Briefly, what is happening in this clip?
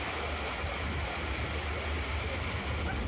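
Steady rush of lake water, with waves and wake washing, over a low rumble.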